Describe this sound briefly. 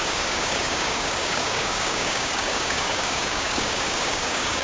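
Steady, even rushing noise that holds the same level throughout, without breaks or distinct events.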